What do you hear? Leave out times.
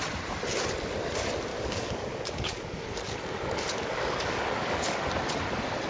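Storm waves breaking and washing up a pebble beach, with many sharp clicks of stones rattling in the surf. A low rumble of wind on the microphone lies under it.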